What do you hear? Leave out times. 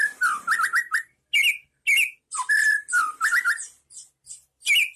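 White-rumped shama singing: fast, high chattering trills alternating with short whistled phrases.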